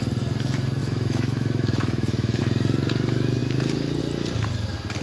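A small engine runs close by with a steady, rapid low beat. It grows louder towards the middle and drops away about four and a half seconds in.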